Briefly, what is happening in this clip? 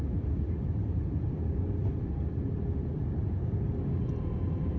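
Steady cabin noise inside an Airbus A321-200 airliner: a deep, even rumble of engines and airflow, with faint hums that come and go over it.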